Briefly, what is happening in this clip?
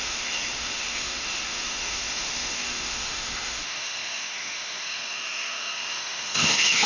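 Cordless drill spinning a chimney brush on rods inside a stainless steel stovepipe chimney, run in short bursts.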